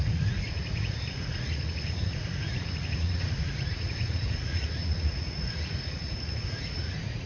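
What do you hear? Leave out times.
Singing insects trilling steadily in high continuous tones over a faint low rumble. The background shifts abruptly a few times.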